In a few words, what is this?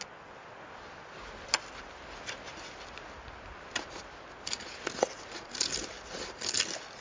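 knife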